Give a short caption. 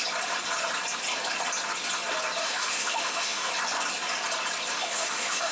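Steady, faint trickling water of an aquarium's filter running.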